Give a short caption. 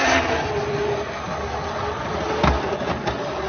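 Triang Hornby Blue Pullman 00 gauge model train running along the track: a steady electric-motor whir and wheel rumble on the rails.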